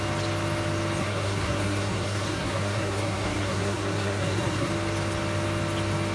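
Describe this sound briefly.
Steady electric hum of an induction cooktop under a steady hiss of hot oil frying sweet potato chunks.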